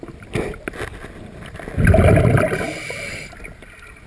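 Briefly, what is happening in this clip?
Scuba regulator exhaust bubbles from a diver breathing out underwater, heard close.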